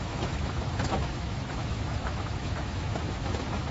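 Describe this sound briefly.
Steady rain pattering, with scattered faint drips and a low steady hum underneath.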